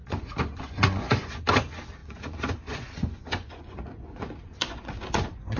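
Irregular plastic clicks and knocks from the HP Color Laser MFP 178nw laser printer's covers being handled: the opened front door and the side cover's latches being worked by hand.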